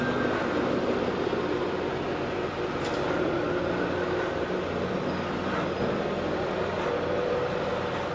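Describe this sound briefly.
Steady noisy rumble of vehicle engines running, with faint voices.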